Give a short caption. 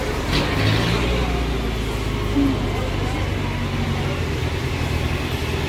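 Street traffic: motor vehicle engines running with a steady low rumble, and voices in the background.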